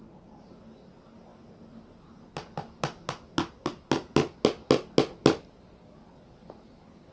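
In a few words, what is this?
taps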